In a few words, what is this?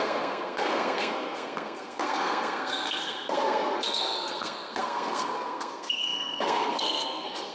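tennis ball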